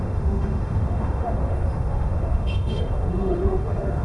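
Busy street traffic: a steady low rumble of auto-rickshaw and other vehicle engines, with scattered voices of passers-by. Two short high-pitched beeps come near the end.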